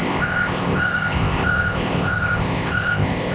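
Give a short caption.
Diesel heavy earthmoving machinery running steadily.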